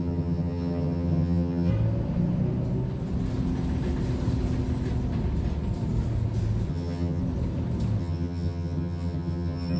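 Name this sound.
bus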